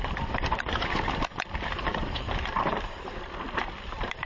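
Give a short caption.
2015 Giant Reign Advanced mountain bike descending a dirt singletrack at speed: tyres rolling over the trail with wind on the microphone, and frequent irregular sharp clicks and rattles.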